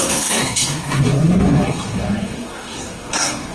On the last day of the year 2018, people take fun. We are here in a crowded bar. Chartres is a discreet city. People speak softly.
Chartres, France, 31 December 2018